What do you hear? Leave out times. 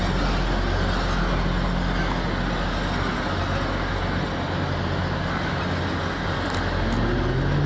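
Diesel train engine running steadily at the platform.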